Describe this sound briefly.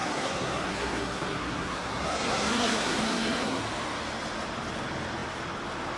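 Cars passing on a street, one at a time.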